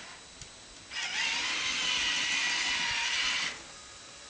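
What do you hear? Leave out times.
A small electric motor whining in two runs.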